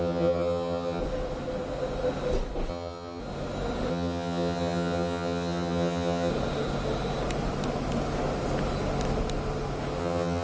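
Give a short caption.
Interior of an electric tram running along its track: a steady low rumble and hum.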